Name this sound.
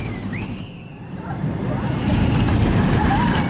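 roller coaster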